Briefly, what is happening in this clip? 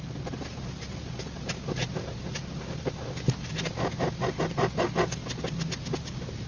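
Black pen nib scratching and ticking on paper as lines are inked in short strokes.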